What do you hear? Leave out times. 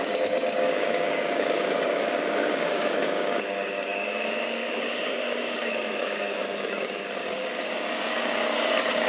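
Electric hand mixer running, its beaters whisking eggs and batter in a glass bowl.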